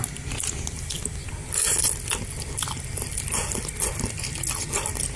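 A person chewing a mouthful of instant fried noodles: faint, soft chewing with small scattered clicks and a slightly louder smack about two seconds in.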